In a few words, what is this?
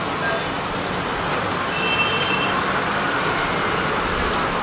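street ambience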